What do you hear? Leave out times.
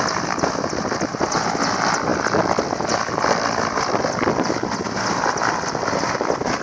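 Military transport helicopter on the ground with its engines running, giving a steady loud rushing noise with a high hiss on top.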